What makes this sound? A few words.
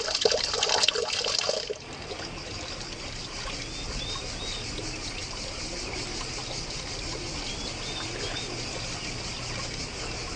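water stream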